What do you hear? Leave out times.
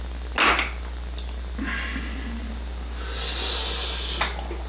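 Close-up eating sounds of king crab.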